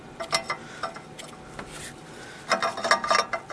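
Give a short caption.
Adjustable wrench and oxygen sensor clicking and clinking against the exhaust header as the new sensor is threaded in and tightened: scattered small metallic clicks.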